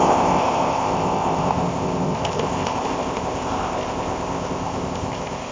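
Small waves washing and foaming over the boulders of a rock jetty, with wind buffeting the microphone; a brief sharp click about one and a half seconds in.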